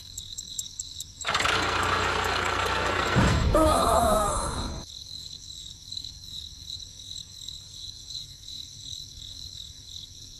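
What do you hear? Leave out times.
Engine noise in several separate, abruptly cut stretches, typical of an engine being started.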